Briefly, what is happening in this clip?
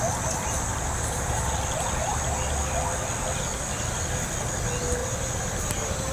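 Rural outdoor ambience of insects chirring steadily, with occasional short chirps over a low steady rumble.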